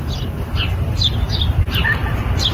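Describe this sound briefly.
Songbirds chirping faintly.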